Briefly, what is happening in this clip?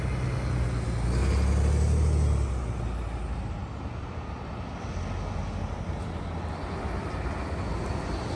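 A convoy of diesel coaches and cars driving past one after another, their engines running as each goes by. Two passes stand out.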